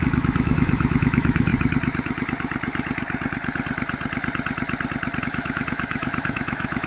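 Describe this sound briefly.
A 1993 Suzuki Intruder 800's V-twin engine starts and settles into a steady idle, which runs louder for a stretch before easing back.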